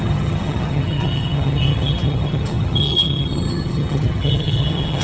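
Street ambience: a steady low traffic rumble, with several short high-pitched squeaks, the loudest about two and a half seconds in.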